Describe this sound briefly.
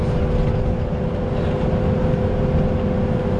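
Cooling fan of a Volvo B9TL / Wright Eclipse Gemini double-decker bus whining like a vacuum cleaner over the running engine, heard from inside the cabin as the bus drives.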